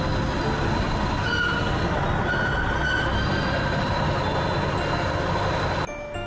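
Diesel railcar standing at a station platform with its engine idling: a steady low rumble with station noise, and a few brief high-pitched squeals in the middle. Near the end it drops suddenly to a much quieter background of faint tones.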